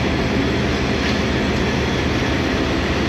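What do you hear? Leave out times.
Sri Lanka Railways M10A diesel locomotive's engine running with a steady low drone as it shunts a string of coupled locomotives slowly past.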